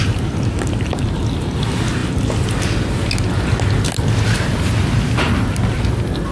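Kittens chewing cat food from a small plastic tray, with scattered small clicks and smacks, over a steady low background hum.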